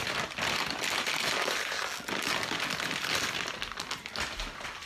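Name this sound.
plastic bag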